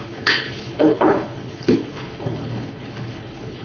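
Four sharp clicks and taps of kitchen utensils on cookware, each with a brief ring, all within the first two seconds.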